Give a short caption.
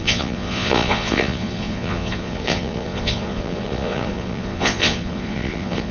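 Sharp plastic clicks and knocks at irregular intervals as the clear plastic display case of a GoPro Hero 4 Silver is handled and opened to take the camera out.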